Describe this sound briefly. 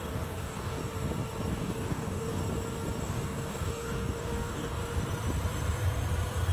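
Sikorsky S-64 Skycrane heavy-lift helicopter running on the ground, its turbines and turning rotor making a steady low beat under a constant whine.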